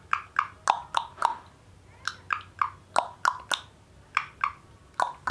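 Indian ringneck parakeet making a series of short, sharp clicks and pops. They come in quick runs of two or three, about a quarter second apart, with brief pauses between runs.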